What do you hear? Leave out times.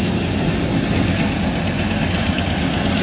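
Engine of a small narrow-gauge railway vehicle idling, a steady low hum with no change in speed.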